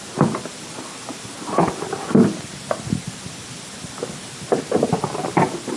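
Irregular light knocks, taps and rustles of handling, the loudest knock about two and a half seconds in and a quick run of them near the end; no power tool is running.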